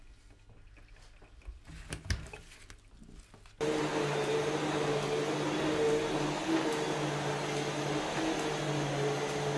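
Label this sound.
vacuum cleaner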